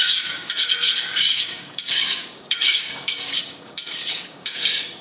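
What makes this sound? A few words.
ladle scraping pot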